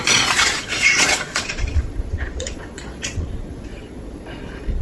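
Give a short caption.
Close-up eating sounds: a spoon and wooden chopsticks clicking against a foil-wrapped takeout tray.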